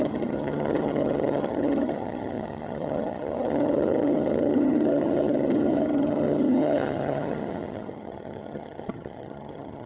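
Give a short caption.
Husqvarna TE 300 two-stroke enduro motorcycle engine being ridden on and off the throttle, its note rising and falling with each rev.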